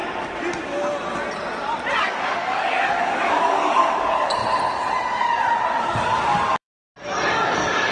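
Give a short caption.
Futsal game in an indoor sports hall: the ball being kicked and bouncing on the court, with echo, under players' and spectators' shouting voices.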